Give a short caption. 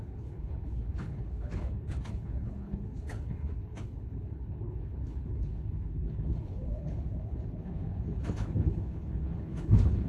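TTC streetcar running along its track, heard from on board.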